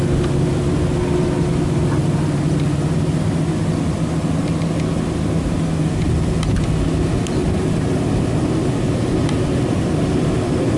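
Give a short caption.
Komatsu mining haul trucks' large diesel engines running steadily under way, a low drone with a held engine note.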